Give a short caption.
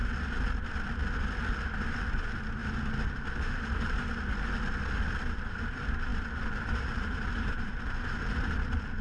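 2014 Ford Mustang GT's 5.0-litre V8 through a straight-pipe exhaust, cruising at a steady, even engine speed with a constant low rumble, mixed with wind and tyre noise.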